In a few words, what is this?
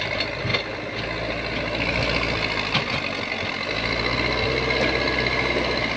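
backhoe loader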